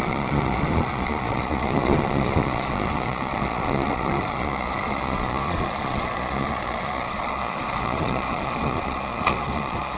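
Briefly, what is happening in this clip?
Kubota M6040SU tractor's four-cylinder diesel engine running steadily under load as it pulls a straw round baler.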